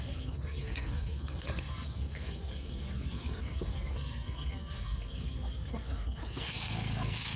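Cricket chirping in a rapid, even string of high pulses, stopping near the end. After it stops, a few short rasping, hissy bursts follow, over a steady low rumble.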